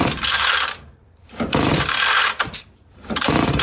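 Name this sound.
chainsaw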